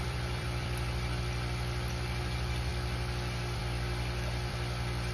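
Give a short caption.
Steady low motor hum with a fast buzzing flutter, from the aquarium's running equipment.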